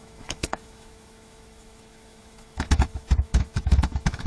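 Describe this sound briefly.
Computer keyboard typing in short bursts of rapid keystrokes, with single clicks in between, over a faint steady hum.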